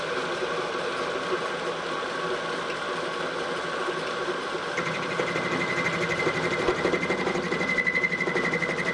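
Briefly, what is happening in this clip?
Vertical milling machine running with a boring head, cutting aluminium: a steady machine hum.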